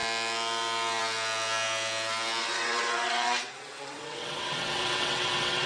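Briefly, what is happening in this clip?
Benchtop thickness planer running with a loud motor whine as boards are fed through. The pitch sags while the knives take a cut and rises again as the load comes off.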